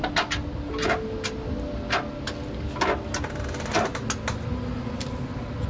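Irregular light clicks and taps of small screws and a plastic fender flare being handled and set against a car's body panel, several a second apart.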